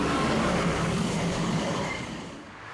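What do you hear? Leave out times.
Articulated electric tram running on its rails: first approaching.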